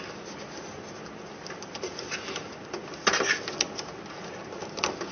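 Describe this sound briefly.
Hands handling wiring and plastic wire connectors inside an inverter unit's cabinet.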